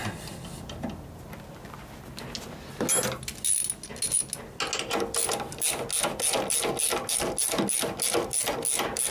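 Socket ratchet wrench clicking in steady strokes as a bolt is turned, about three clicks a second, starting about three seconds in after a few faint handling sounds.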